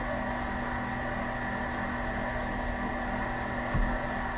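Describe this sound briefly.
Steady electrical hum made of several constant tones, with a few faint, short low thumps.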